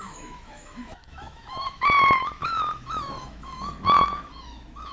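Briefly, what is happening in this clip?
Several beagles whimpering and yelping in short, overlapping, falling cries.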